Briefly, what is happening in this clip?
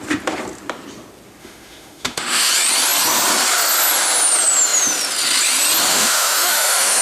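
Corded electric drill running as a twist bit bores holes through the thin plastic bottom of a storage tote, in two long runs with a short pause of small clicks and handling noises between them. Its high whine rises and falls several times.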